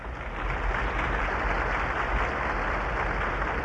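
A large stadium crowd applauding: a dense wash of clapping that swells over the first second and then holds steady, heard on an old reel-to-reel recording with the top end cut off.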